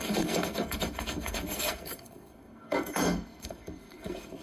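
A kitchen knife sawing through a grill-toasted sandwich on a plastic plate, a run of crisp, scratchy crunching strokes for about two seconds. About three seconds in come two sharp knocks close together.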